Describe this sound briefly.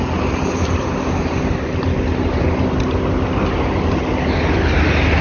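Road traffic.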